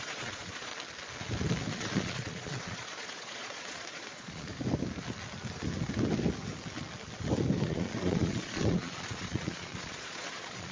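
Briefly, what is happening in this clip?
Heavy monsoon rain falling on a flooded road, a steady hiss.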